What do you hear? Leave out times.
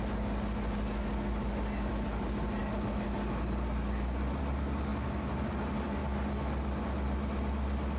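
Steady low drone of a vessel's engines under way at sea, its low hums shifting slightly in pitch a few times.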